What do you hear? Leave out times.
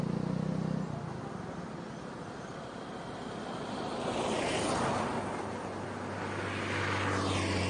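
Motorcycle engine running right beside the microphone.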